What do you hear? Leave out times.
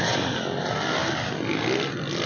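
Dirt bike engines revving up and down as riders power through deep mud, the pitch rising and falling again and again.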